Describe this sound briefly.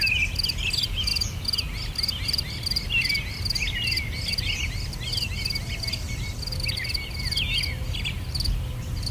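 Crickets chirping in a steady pulsed trill, with birds giving many short, quick chirps over a low rumble.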